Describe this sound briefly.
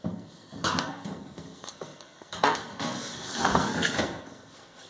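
Handling noises on a clothes dryer's sheet-metal top: a screwdriver and hands knocking and scraping on the panel. Several sharp knocks.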